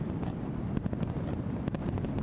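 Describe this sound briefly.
Aerial fireworks bursting in quick succession: overlapping booms with many sharp cracks and crackles and no pause between them.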